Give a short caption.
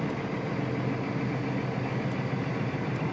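An engine running steadily, a continuous low rumble.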